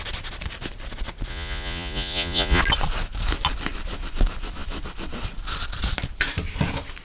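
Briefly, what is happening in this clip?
Gloved hands wiping and handling leather-covered watch-box pieces with a microfibre cloth: irregular rubbing and scuffing with occasional light knocks on a wooden bench.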